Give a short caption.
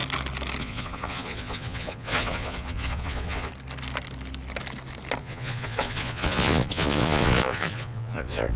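Metal hand tools clinking and rattling against each other and a plastic tool case as someone rummages through it, with scattered knocks, over a steady low hum.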